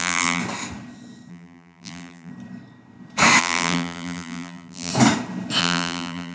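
Several loud breaths or sniffs close to the microphone, each a short hissy rush that fades out, with a sharp click about one and a half seconds in.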